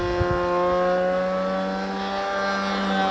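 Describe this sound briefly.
Engine of a Phoenix Edge 540 radio-controlled model airplane with a can muffler, running in flight.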